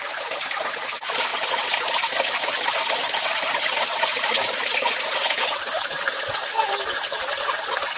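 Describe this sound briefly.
Liquid trickling and splashing into a plastic basin as coloured plant juice is wrung from a cloth bundle.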